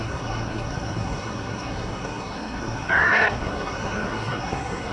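Insects, crickets or similar, buzzing steadily in a high band over a low background rumble. One short, louder sound breaks in about three seconds in.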